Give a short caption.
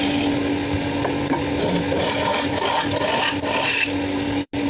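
Wood lathe motor humming steadily while a hand-held turning tool cuts a spinning cylinder of wood, a continuous scraping rasp of shavings being peeled off.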